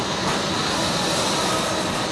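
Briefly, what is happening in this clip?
A Končar TMK 2200 low-floor electric tram rolling past close by: steady rumble of wheels on rails with a faint high whine, and a couple of light clicks.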